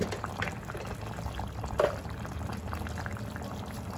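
Thick masala gravy with brinjal pieces simmering in a pan, a steady low bubbling dotted with small pops, and one brief louder blip just past one and a half seconds in.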